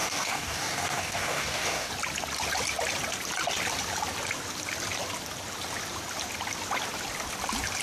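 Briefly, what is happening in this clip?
Shallow tidal river water trickling among stones, full of small splashes and clicks.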